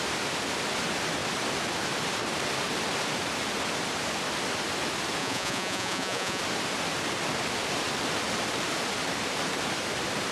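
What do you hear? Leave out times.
Steady, even hiss with nothing else in it but two brief clicks: the empty sound track of a silent film transfer.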